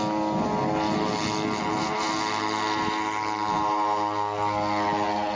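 Twin engines and propellers of a large radio-controlled Heinkel He 111 model running at high power on takeoff and climb-out, a loud steady drone whose pitch drops slightly about halfway through as the plane moves away.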